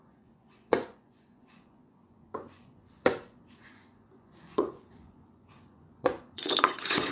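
A series of sharp knocks or taps, six of them a second or so apart, then a rapid clattering run near the end.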